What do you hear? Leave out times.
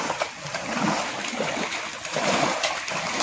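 Pond water sloshing and splashing irregularly as people wade through it.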